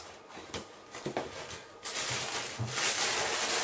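A couple of light knocks, then from about halfway a steady, crinkly rustle from the Rice Krispies cereal packet being handled.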